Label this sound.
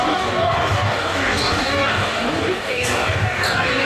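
basketball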